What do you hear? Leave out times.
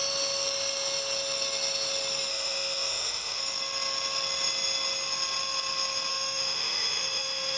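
Air whistling in an underground station's waiting room after an express train has passed through the tunnel.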